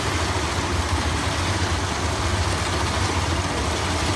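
Henequen twine-spinning machine running steadily, a low hum under an even mechanical noise as the twine winds onto its spool.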